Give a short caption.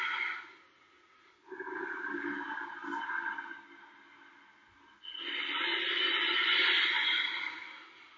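A man's slow, deep, audible breathing through the throat, in the steady rhythm of a yoga breath.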